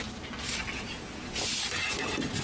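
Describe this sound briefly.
Small pliers working copper wire against a paper template on a desk: irregular light metallic clicks, taps and scrapes as the wire is gripped, bent and flattened.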